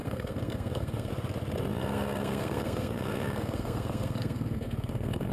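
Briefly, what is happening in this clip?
Small dirt bike engine running while riding, its pitch rising and falling with the throttle, heard from a helmet-mounted camera.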